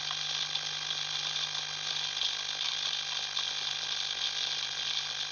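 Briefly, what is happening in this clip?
Underwater reef ambience: a dense, continuous crackle of snapping shrimp, countless tiny clicks with a few sharper ones standing out.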